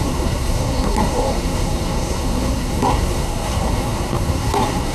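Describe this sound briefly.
Tennis balls struck with rackets and bouncing on a clay court.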